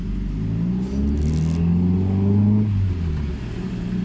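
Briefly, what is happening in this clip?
Toyota Celica ST205's turbocharged four-cylinder engine and exhaust heard from inside the cabin while driving in slow traffic, the exhaust freshly repaired.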